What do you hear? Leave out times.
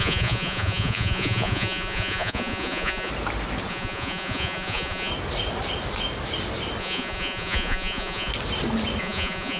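Water sloshing and splashing in a metal basin as ginger rhizomes are washed by hand.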